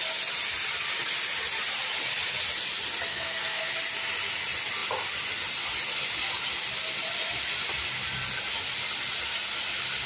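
Steady sizzling hiss from chicken drumsticks in a switched-on electric rice cooker pot.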